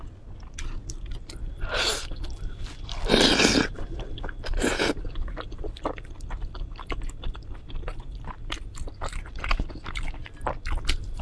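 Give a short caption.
Close-miked eating sounds.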